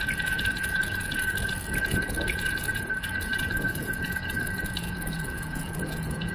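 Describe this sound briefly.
Riding noise from a moving bicycle on a paved path: rushing wind on the microphone and tyre noise, with traffic on the road alongside and a steady high-pitched whine.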